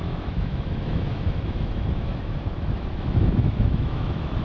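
Strong wind buffeting the microphone of a rider on a moving motorcycle, a dense low rumble that swells a little past the middle, with the bike's running and road noise under it.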